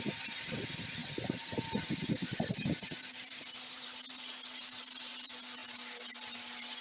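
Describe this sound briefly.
Electric grinder working steel: a steady high grinding hiss over a motor hum.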